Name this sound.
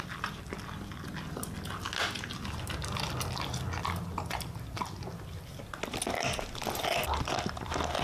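dog chewing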